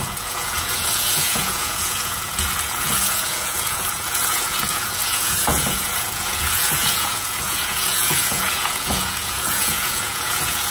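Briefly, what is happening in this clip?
Raw chicken pieces sizzling in hot oil in a non-stick saucepan as they are browned, stirred with a silicone spatula.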